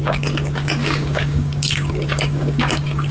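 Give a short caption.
Close-miked biting and chewing of a strawberry-topped chocolate doughnut: irregular short wet mouth clicks and smacks throughout. A steady low hum runs underneath.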